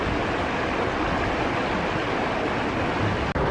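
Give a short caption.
Steady rush of a fast-flowing stream running over rocks.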